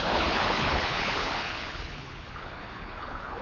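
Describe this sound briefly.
Calm sea waves washing onto a beach.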